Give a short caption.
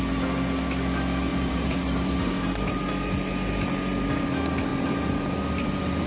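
Small speedboat's outboard motor running steadily under way, with a steady drone.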